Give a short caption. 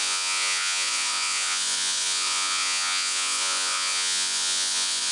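Belt grinder grinding a mosaic damascus steel knife blade held against the abrasive belt: a steady, even grinding hiss.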